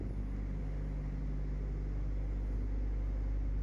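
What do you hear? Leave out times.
Diesel engine of a refrigerated trailer's transport refrigeration unit running steadily with an even drone.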